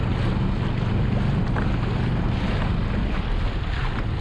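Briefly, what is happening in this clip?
Small skiff's outboard motor running at trolling speed, with wind buffeting the microphone and water rushing past the hull.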